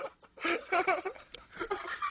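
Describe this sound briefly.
Laughing in quick, choppy bursts, giggling and snickering.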